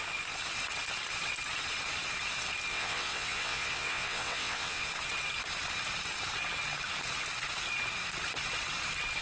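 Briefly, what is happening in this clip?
Chicken frying in oil in a pan over a wood campfire: a steady sizzle with scattered sharp pops.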